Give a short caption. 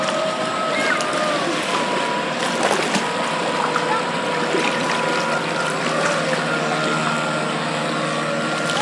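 Boat motor whine holding steady and shifting in pitch now and then, over a wash of water and wind noise.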